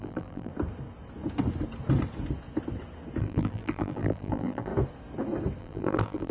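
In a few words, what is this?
transmission housing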